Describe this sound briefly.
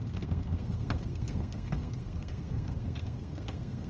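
Wood fire burning: a steady low rumble of flames with scattered sharp crackles and pops from the logs.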